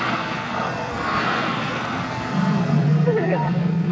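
Busy indoor public-space ambience: an even wash of noise with a steady low hum. A brief burst of quickly wavering high calls comes near the end.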